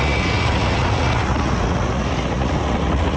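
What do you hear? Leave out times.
Racing kart engine heard onboard at racing speed. Its revs climb and drop again and again as the kart accelerates out of corners and lifts into the next ones.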